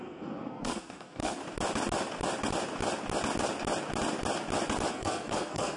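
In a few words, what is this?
gunfire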